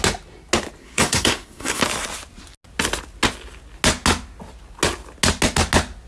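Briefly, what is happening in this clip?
Fingernails tapping and clicking on silicone and plastic fidget toys.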